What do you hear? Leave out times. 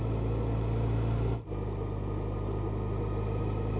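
Yamaha FJR1300 inline-four engine running steadily at cruising speed, heard from the rider's seat and slowly growing louder.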